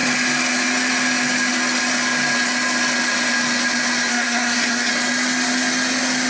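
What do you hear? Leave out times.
DAKE SE 5X6 RCT benchtop horizontal bandsaw running, its blade cutting through rectangular metal tubing with a steady, loud whine.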